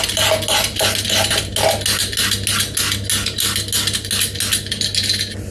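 A hand-held Y-peeler shaving a raw carrot into ribbons: quick scraping strokes, several a second, that stop about five seconds in.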